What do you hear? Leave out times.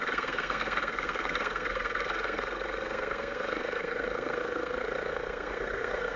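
Kart engine running steadily under throttle, heard close up from the kart.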